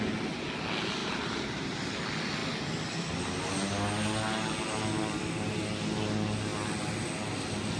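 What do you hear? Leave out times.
Propeller aircraft engines running steadily on the airfield.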